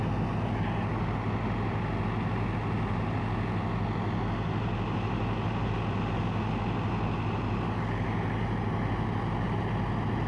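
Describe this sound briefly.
Massey Ferguson 385 tractor's diesel engine running steadily under load, driving a thresher, with the thresher churning along in a continuous loud drone.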